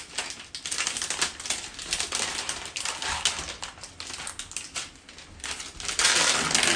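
Clear plastic orchid sleeve crinkling and crackling as it is handled and torn open, in a run of quick crackles that grows loud and continuous about five and a half seconds in. Near the end a voice makes a short sound that rises and falls in pitch.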